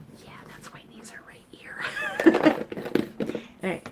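A woman whispering and cooing softly in baby talk, rising to a louder, high, wavering vocal sound about two seconds in.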